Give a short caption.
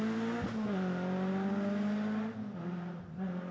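Rally car engines driven hard up a twisty tarmac stage, the engine note rising through the revs and dropping over and over at gear changes and lifts.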